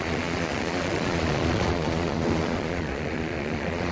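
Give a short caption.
Mediterranean Sea waves breaking on a beach.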